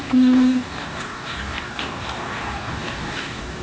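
A person humming with mouth closed while eating: two short hums, the second lower and a little longer, in the first second. Faint clicks of a fork on a plate follow.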